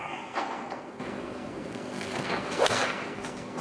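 A golf club swung and striking a ball: a short swish, then a single sharp crack of impact about three seconds in.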